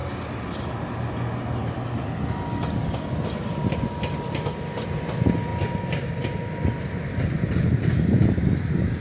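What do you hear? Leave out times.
PKP Cargo ET22 electric locomotive running light past.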